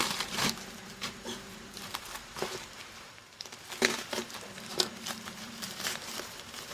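Plastic packaging crinkling and rustling in scattered short bursts with small ticks, as a pink plastic padded mailer is slit with a small box cutter and pulled open by hand.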